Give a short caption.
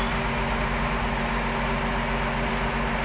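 Rear-mounted Mercedes-Benz diesel bus engine idling steadily, a low even hum.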